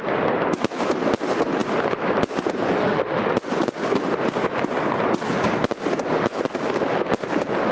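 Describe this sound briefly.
Pyroland Pycoon 100-shot firework cake firing: a dense, continuous run of sharp pops and crackling bursts.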